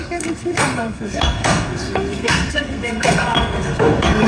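Butcher's cleaver chopping beef on a wooden chopping block: about ten sharp chops at an uneven pace, coming closer together near the end.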